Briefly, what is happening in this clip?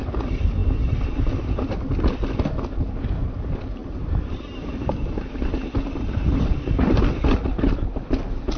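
Mountain bike being ridden over a rough rocky trail: tyre rumble, knocks and rattles from the bike, with wind on the microphone. A high buzz comes and goes several times, the Industry Nine Hydra rear hub buzzing as the bike coasts.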